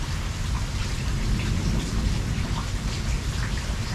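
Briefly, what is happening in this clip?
Steady rain falling on the street, lawn and porch during a thunderstorm.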